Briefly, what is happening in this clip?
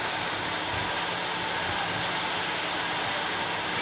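Steady hiss and low hum heard inside the cockpit of a Bombardier Global 6000 as it taxis: its turbofan engines at idle together with the rush of cockpit air.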